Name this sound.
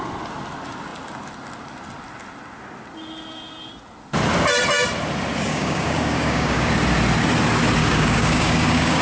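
bus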